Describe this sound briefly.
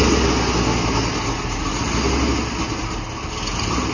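Cammed V8 of a GMC Sierra with a BTR stage 4 camshaft, running through a Corsa Extreme equal-length exhaust with no resonators.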